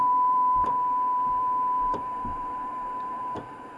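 A steady single-pitch test tone from the Cobra 29 NW LTD CB radio's speaker, the radio receiving a signal generator's modulated test signal. Several clicks from the generator's output-level attenuator, and the tone drops quieter in three steps as the test signal is turned down for a receiver sensitivity check.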